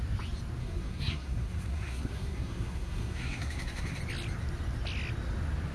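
European starlings calling: short down-slurred whistles about once a second, with a rapid buzzy rattle midway, over a steady low rumble.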